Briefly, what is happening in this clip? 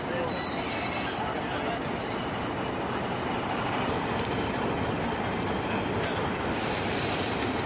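Passenger train, pulled by an Alco RS11 diesel locomotive, crossing a steel deck-truss bridge: a steady noise of the train rolling on the rails.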